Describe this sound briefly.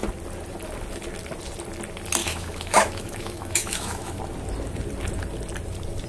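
A metal spatula scrapes and knocks irregularly against a metal kadai as chicken curry with potatoes is stirred, over a steady simmering sizzle from the pan.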